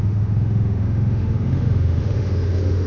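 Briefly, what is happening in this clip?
Tuk-tuk's small engine running steadily as a low drone while under way, with road and wind noise in the open cab.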